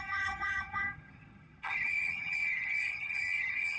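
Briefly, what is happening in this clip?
A short run of high, held notes stepping in pitch.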